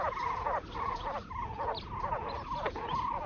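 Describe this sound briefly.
A cage full of quail calling, with many short, quick chirping notes overlapping in a busy chorus.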